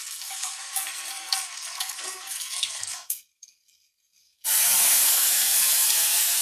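Plain water poured from a steel bowl into a pressure cooker holding the cooked masoor dal and vegetables, a steady pour that starts after a brief silence and tails off near the end. Before it, a quieter steady rushing of running water.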